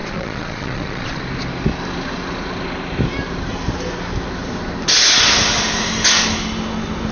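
Double-decker bus idling at a stop. About five seconds in comes a loud hiss of compressed air that fades over a second, then a second, shorter hiss a second later: the bus's pneumatic system venting air.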